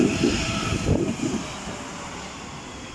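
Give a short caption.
A Berlin U-Bahn small-profile train runs past close by over the tracks and points, its wheels clattering over the rail joints.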